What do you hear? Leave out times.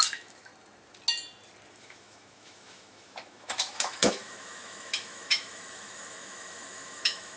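Liquids poured into a stainless steel saucepan.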